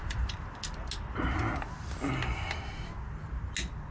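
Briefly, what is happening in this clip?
Light metal clicks and ticks from a rear drum brake's shoe hold-down spring, cup and pin being pressed and turned with a hold-down tool against the backing plate.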